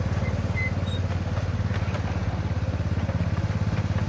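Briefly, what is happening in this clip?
Engine of a miniature Hymek-outline locomotive running steadily under way.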